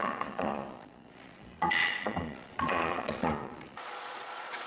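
Solid hardwood table-leg pieces knocking and clacking against each other and the workbench as they are handled and set down. There are several irregular knocks over about four seconds, one with a short ring.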